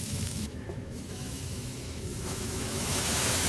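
Food sizzling and steaming on a hot steel teppanyaki griddle: a steady hiss that dips briefly about half a second in, then grows louder over the second half.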